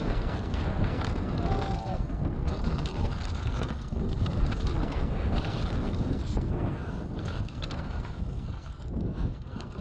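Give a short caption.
Mountain bike ridden fast down a dirt trail: wind buffeting the camera microphone over the tyres and the rattle and knocks of the bike on rough ground.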